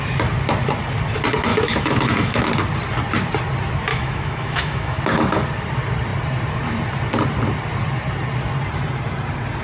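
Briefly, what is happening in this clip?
Kitchen noise around a frying pan on a gas stove.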